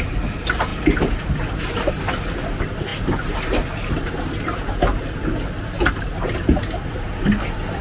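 Wind rumbling on the microphone and water lapping against a fibreglass boat hull, with scattered small knocks and clicks of handling on board and one sharper knock about a second in.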